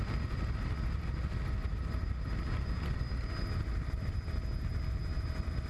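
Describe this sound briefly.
Bell 206B3 JetRanger helicopter in cruise flight, heard from inside the cabin: a steady, loud low rumble of the main rotor and turbine.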